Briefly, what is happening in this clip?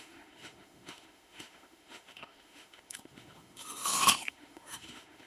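Bites into a juicy Jazz apple.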